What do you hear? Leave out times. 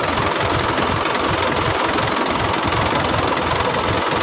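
Diesel engine of heavy machinery idling steadily, with a fast, even knocking beat.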